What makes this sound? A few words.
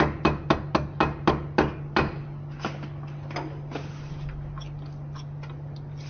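water pump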